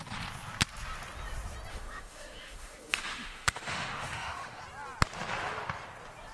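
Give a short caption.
Scattered black-powder rifle fire from a reenactment skirmish line: many irregular single shots, some sharp and close, others farther off, with shouted voices in between.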